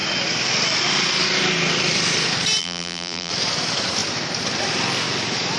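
Outdoor street noise: a steady traffic hum with a brief high-pitched tone, like a horn, about two and a half seconds in.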